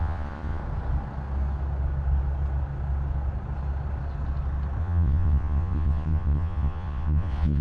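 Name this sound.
fish splash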